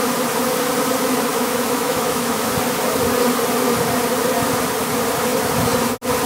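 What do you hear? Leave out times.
A swarm of honeybees humming as they fly around their nest hole in a hollow tree and head back into the hive: a steady, many-voiced buzz with a constant pitch.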